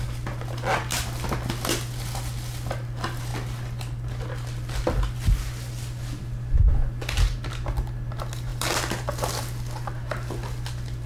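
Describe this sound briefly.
Clear plastic wrap and foil card packs crinkling and tearing as sealed trading-card boxes are unwrapped by hand, in irregular crackles with a few louder thumps. A steady low hum runs underneath.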